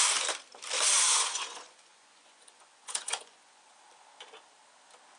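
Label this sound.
knitting machine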